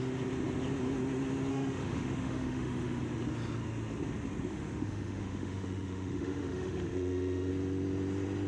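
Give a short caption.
Kawasaki ZX-9R's inline-four engine running under way with wind rushing over the microphone.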